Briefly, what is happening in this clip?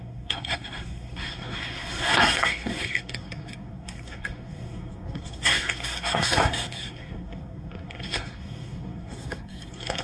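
Paper pages of a sketchbook being turned by hand, one at a time.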